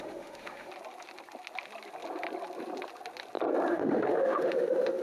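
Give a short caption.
Muffled underwater noise picked up by a submerged camera, with scattered faint crackles.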